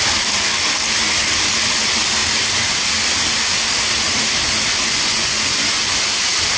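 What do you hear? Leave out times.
N scale model trains running on a layout.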